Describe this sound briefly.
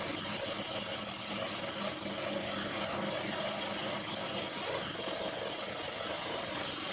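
Vertical milling machine running, a steady motor and spindle hum with a whine.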